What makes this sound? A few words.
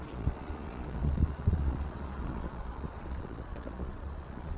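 wind noise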